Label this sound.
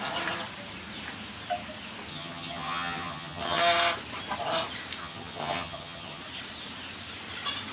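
farm animals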